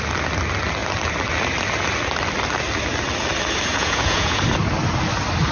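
Steady rain with a fine patter of individual raindrops.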